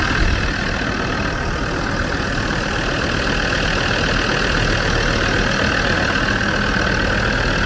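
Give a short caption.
Land Rover Td5 2.5-litre five-cylinder turbodiesel starting from cold.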